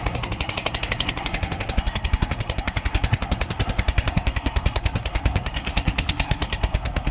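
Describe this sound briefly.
Eicher 242 tractor's diesel engine running steadily under load, with a rapid, even exhaust beat as it pulls a disc harrow.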